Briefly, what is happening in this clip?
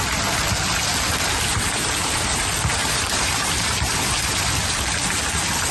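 Steady, even hiss of falling or splashing water.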